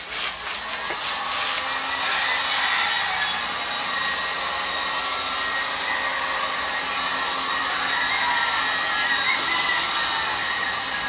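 Corded electric heat gun running steadily, blowing hot air over an airbrushed painted panel to harden the paint.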